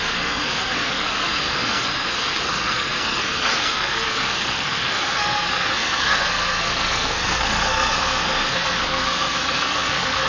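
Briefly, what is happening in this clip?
Steady machine-shop noise: continuous machinery hum with an even hiss, unchanged throughout.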